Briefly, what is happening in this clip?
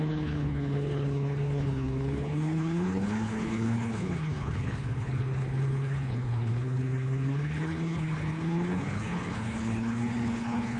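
1983 Yamaha SS 440 snowmobile's two-stroke engine under race throttle, heard from on the sled, revving up and easing off again and again.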